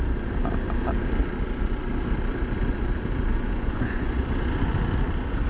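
Steady engine and road noise of a vehicle travelling along a road, a continuous low rumble with no clear change.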